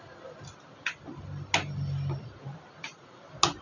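About five sharp, irregularly spaced clicks or light taps, the loudest near the end, with a faint low hum around the middle.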